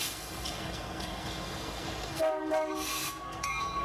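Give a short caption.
Diesel-electric locomotive idling, with a few short air hisses.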